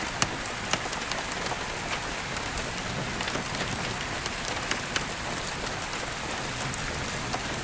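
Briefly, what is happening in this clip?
Steady rain pattering on an attic skylight, with many sharp drop ticks on the glass.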